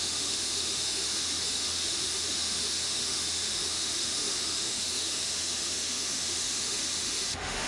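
TIG welding arc running steadily, a constant hiss over a low buzz, with the pulse frequency set to 60 Hz. The arc cuts off about 7.5 seconds in, followed by a brief rush of noise.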